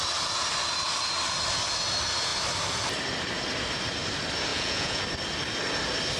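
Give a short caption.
McDonnell Douglas DC-10 jet engines whining over a steady rumble, the whine rising slowly in pitch as an engine spools up during start while the aircraft is pushed back.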